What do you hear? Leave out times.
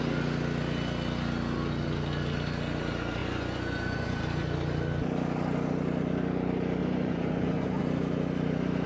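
Wood-Mizer EG100 board edger running with its Kohler gas engine, its two saw blades edging boards as they are fed through.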